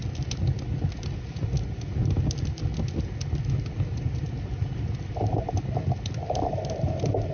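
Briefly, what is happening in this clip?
Birch-log wood fire burning in a masonry baking oven: crackling, with scattered sharp pops over a steady low rumble of flame and draft.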